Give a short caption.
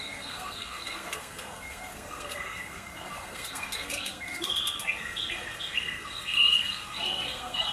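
Small birds chirping in quick runs of short notes, with an insect's even, pulsing trill coming and going underneath.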